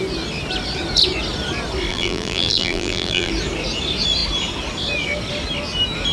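Small birds chirping and twittering in many quick, overlapping calls, with a few sharper, louder calls about half a second in and again a second and a half later, over faint open-field background noise.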